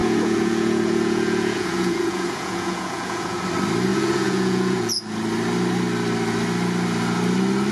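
Off-road vehicle's engine revved hard and held at high revs under load in mud. It eases off about one and a half seconds in, revs up again about three and a half seconds in and holds, with a brief break partway through.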